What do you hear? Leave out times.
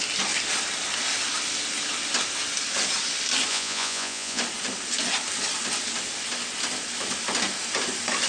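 Minced chicken sizzling in a frying pan while a spatula stirs and breaks it up, scraping and tapping against the pan in irregular clicks over a steady hiss.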